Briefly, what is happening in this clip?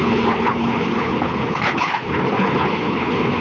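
Hyundai R220-9S crawler excavator's diesel engine running under load while the boom and bucket work, with a hydraulic tone that comes and goes as the controls are worked. A few sharp knocks from the bucket.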